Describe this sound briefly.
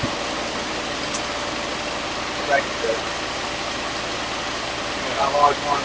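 Carlisle CC glassworking torch burning with a steady hiss as borosilicate glass is melted in its flame.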